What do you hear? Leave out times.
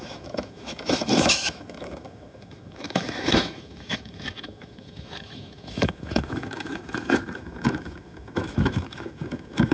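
Cardboard toy box with a clear plastic window being opened by hand.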